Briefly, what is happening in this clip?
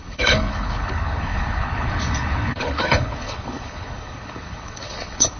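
Steel pry bar clinking and knocking against an aluminium alloy wheel, in about five sharp metallic clinks.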